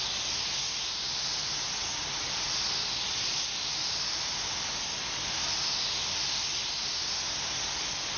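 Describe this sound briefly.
Compressed-air paint spray gun spraying paint onto a car body.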